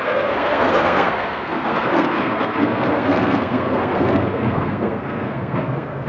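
Eurofighter Typhoon jet flying past, the noise of its twin EJ200 turbofans loud and continuous, easing off over the last second or two as the aircraft draws away.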